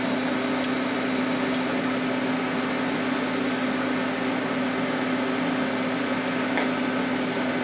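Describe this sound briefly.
TIG welder humming steadily.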